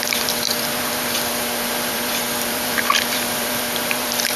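Lipstick being put on: a few faint, small clicking and smacking sounds, just after the start, about three seconds in and near the end, over a steady low hum.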